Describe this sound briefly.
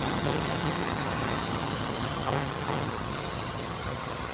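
A DD51 diesel-hydraulic locomotive hauling a single hopper wagon passes by: twin diesel engines running and wheels clicking over rail joints.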